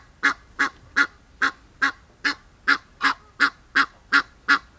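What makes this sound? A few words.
goose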